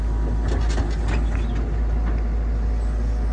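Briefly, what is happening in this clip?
Tata Hitachi 120 excavator's diesel engine and hydraulics running under digging load, heard from inside the cab with a heavy low rumble. Scattered knocks and scrapes come through as the bucket cuts into earth and stones.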